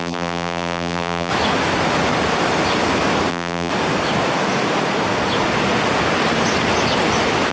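Steady outdoor wind noise, an even hiss, with faint short high chirps every second or so.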